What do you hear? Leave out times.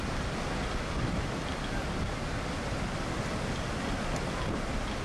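Ocean surf breaking and washing up on a sandy beach, a steady rush of noise, with wind buffeting the microphone.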